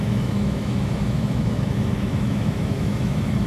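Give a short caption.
Cabin noise inside a Cessna 208B Grand Caravan EX on final approach: the single Pratt & Whitney PT6A-140 turboprop and propeller giving a loud, steady drone with a deep hum.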